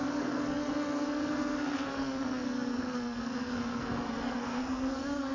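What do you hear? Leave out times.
Brushless motors and propellers of an EMAX 250-size FPV quadcopter, heard from its onboard camera.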